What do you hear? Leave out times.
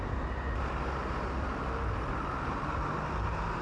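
Steady outdoor background noise with a strong low rumble, like traffic or wind on the microphone.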